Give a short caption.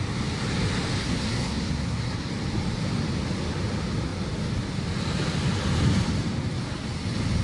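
Heavy storm surf crashing against rocky sea cliffs.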